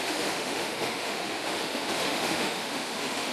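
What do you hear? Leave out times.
A river in spate after rain, rushing white water over rocks in a loud, steady torrent.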